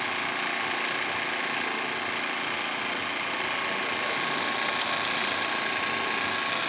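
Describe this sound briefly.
Portable generator engine running steadily.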